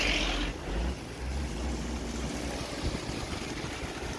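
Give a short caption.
Shallow stream water rushing and splashing over rocks in a steady roar.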